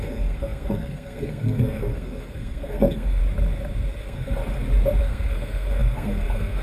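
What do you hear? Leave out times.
Water lapping and slapping against a boat's hull, with a steady low rumble of wind on the microphone and a faint steady hum. Several louder slaps stand out.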